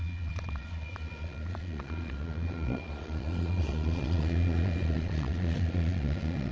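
Freight train of covered hopper cars rolling past: a heavy steady rumble with scattered clicks of the wheels and faint, thin, steady high squeals. A hiss of rain and wind grows about halfway through.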